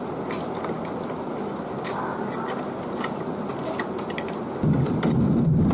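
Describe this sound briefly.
Small plastic clicks and rubbing from parts of a disassembled inkjet printer being handled.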